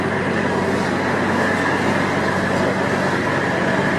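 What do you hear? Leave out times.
Tamar-class lifeboat's twin diesel engines running steadily as it backs in toward the slipway, with churning propeller wash.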